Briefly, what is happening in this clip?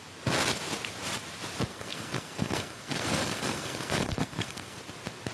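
Close-up chewing and crunching of fried street food, an irregular run of crackly bites and mouth noises.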